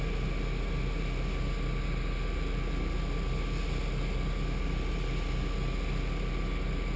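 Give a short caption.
Bulldozer's diesel engine running steadily.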